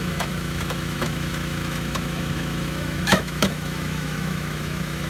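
Small gasoline engine of a portable hydraulic rescue-tool power unit running steadily. A little past halfway come two sharp cracks about a third of a second apart, with fainter clicks earlier.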